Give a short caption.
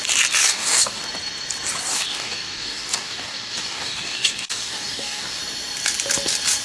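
Dry plant material crackling and rustling in short bursts as it is torn and peeled by hand, over a steady high drone of forest insects and repeated short bird chirps.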